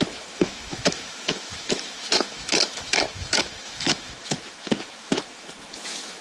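A short-handled digging tool chopping into hard earth: a steady run of about a dozen sharp blows, roughly two a second, that stops about five seconds in.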